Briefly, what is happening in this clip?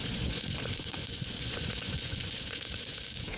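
Chopped onion hitting hot oil in a steel camping pot.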